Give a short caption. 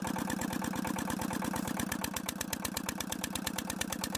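Single-cylinder diesel engine running with an even, rapid firing beat as it drives a belt-driven centrifugal water pump on a new tubewell.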